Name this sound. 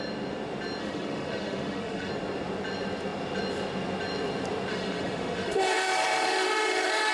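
train horn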